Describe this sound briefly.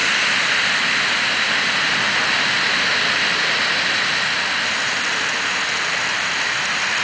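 Ocean surf breaking and washing up onto a sandy beach, a steady rush of noise.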